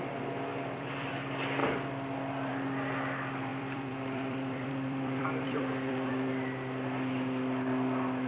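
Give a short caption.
Steady mechanical engine-like drone holding a few low pitches that shift slightly over time.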